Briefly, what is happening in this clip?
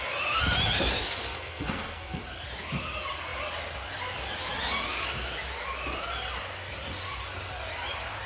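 Schumacher CAT L1R RC buggy's electric motor and drivetrain whining.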